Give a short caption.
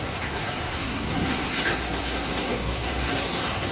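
Browned chicken pieces sizzling in hot oil in a frying pan.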